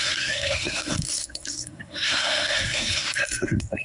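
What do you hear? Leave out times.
Kenko SW2000 spinning reel being cranked in spurts with short pauses, its gears whirring as a hooked fish is reeled in on a bent jigging rod.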